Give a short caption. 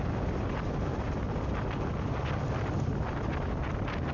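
Royal Enfield Classic 350 UCE's single-cylinder engine running steadily while the bike is ridden, mixed with wind noise buffeting the microphone.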